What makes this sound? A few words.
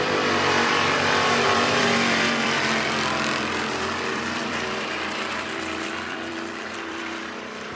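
race car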